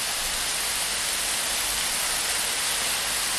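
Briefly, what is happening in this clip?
Heavy torrential rain on a palm-thatch roof: a steady, dense hiss of rain.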